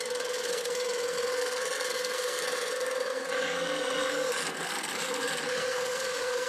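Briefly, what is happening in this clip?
Craftsman 15-inch metal-cutting bandsaw running slow, at 150 feet per minute, its half-inch bimetal blade sawing through 1/8-inch mild steel plate: a steady rasping cut over a constant whine.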